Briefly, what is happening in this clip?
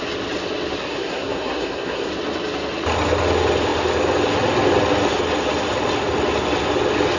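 Profitmil turret milling machine running, its spindle turning a cutter into a crankshaft web to mill a hole.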